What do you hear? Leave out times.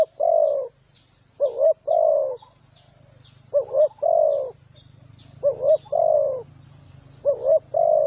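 Spotted dove (tekukur) cooing.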